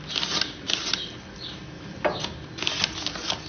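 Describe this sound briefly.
Spoon spreading tomato sauce over a sheet of puff pastry on parchment paper: soft, scattered scrapes and paper rustles, quiet throughout.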